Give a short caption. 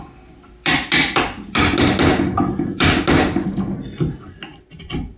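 Hammer striking a Stanley bench chisel to chop the waste out of a joint in pine.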